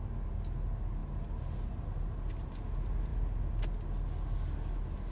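Steady low engine and road noise heard from inside a car's cabin, with a few faint clicks.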